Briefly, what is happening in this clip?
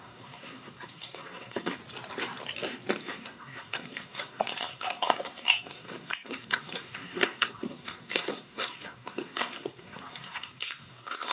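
Close-miked eating sounds of a person biting and chewing steamed whelk meat: dense, irregular sharp clicks and smacks from the mouth.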